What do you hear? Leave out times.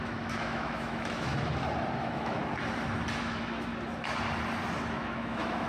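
Ice hockey play in a rink: a steady wash of skates on ice and arena noise with a faint hum, broken by about six sharp clacks of sticks and puck.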